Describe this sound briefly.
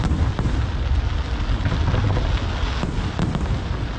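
Fireworks display: aerial shells bursting with a steady low rumble and many sharp cracks scattered throughout.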